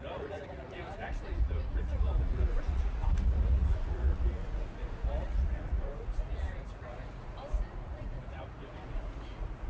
Wild Goose Meeting House, N Tejon St, Colorado Springs, CO, USA - Wild Goose Meeting House
Cars and conversation outside of the Wild Goose. Eating and drinking noises can also be heard. Recorded with ZOOM H4N Pro with a dead cat.
14 May 2018